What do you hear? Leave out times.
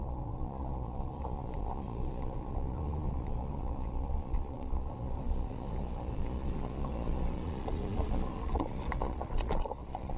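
Steady rumble of a bicycle ride along a city street, with cars passing on the road alongside. The bike clatters sharply over bumps several times.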